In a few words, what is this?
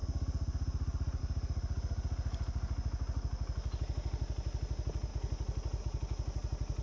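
vehicle engine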